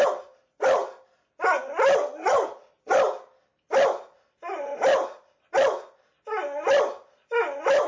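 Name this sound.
dog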